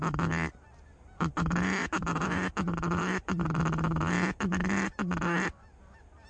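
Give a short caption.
Geese honking loudly and close, in several long runs with short breaks, as the flock passes low.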